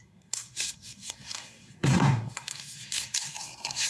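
Hands handling drill bits and clear plastic bit sleeves: scattered plastic rustles and clicks, with one loud thump about two seconds in, over a faint steady low hum.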